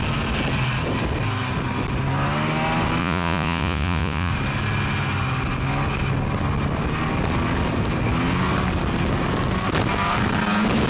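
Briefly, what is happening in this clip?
Snowmobile engine running loud and continuous under the rider, its pitch rising and falling again and again as the machine speeds up and slows.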